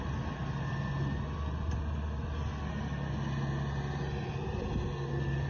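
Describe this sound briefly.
Kubota DC-70 Plus combine harvester's diesel engine running with a steady low drone as the machine drives across the rice paddy.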